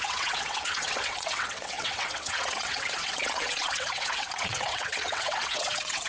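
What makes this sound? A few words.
running water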